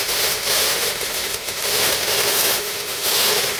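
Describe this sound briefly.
A clear plastic bag crinkling and a raffia tie rustling as hands untie and open the bag, in several irregular bursts.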